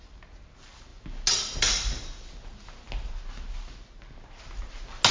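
Steel training swords clashing in a fencing bout: two loud ringing blade strikes about one and a half seconds in, a fainter one around three seconds, and two more loud ones near the end, in a reverberant hall.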